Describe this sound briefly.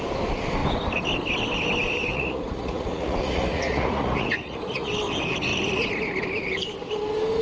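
Go-kart running flat out, heard on board over a steady rough rumble, its motor note rising and falling through the corners.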